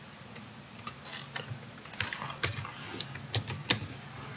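Computer keyboard being typed on: an irregular run of key clicks as a password is entered.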